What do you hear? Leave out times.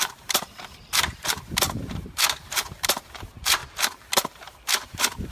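Spring-powered Nerf Retaliator, converted to pump action with an upgraded spring and an Orange Mod Works kit, being pumped and fired shot after shot.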